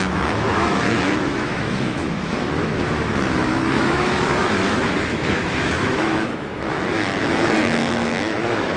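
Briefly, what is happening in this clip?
Supercross dirt bike engines racing around the track, rising and falling in pitch again and again as the riders open and close the throttle over the jumps.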